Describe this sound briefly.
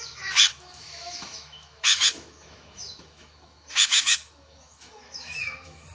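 Caged sooty-headed bulbul singing: varied chirps and warbled phrases, broken by sharp loud calls.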